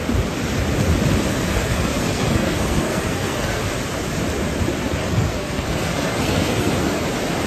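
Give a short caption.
Small waves breaking and washing up on a sandy beach.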